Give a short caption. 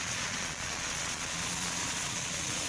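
Road traffic noise at a roundabout.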